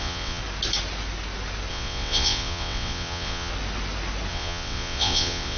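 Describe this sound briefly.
Computer mouse clicks: two single clicks.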